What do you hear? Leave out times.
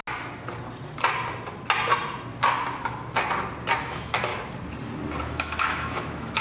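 Aviation snips cutting a curved hole in a corrugated galvanized steel roofing sheet.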